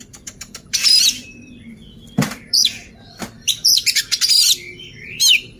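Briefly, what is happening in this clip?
Oriental magpie-robin (kacer) singing.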